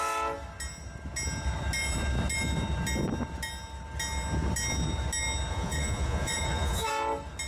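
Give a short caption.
Freight train passing close by at slow speed, led by BC Rail 4642, a GE Dash 9-44CW diesel, with its engines rumbling and a bell dinging rapidly.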